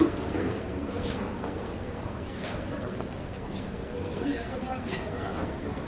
I used a Zoom H6 holding in my hand and entered metro station and ...